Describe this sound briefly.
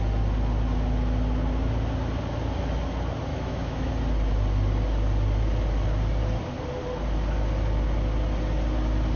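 Inside a SOR NB12 city bus under way: its Iveco Tector diesel engine and ZF automatic gearbox running with a steady low drone and a faint whine.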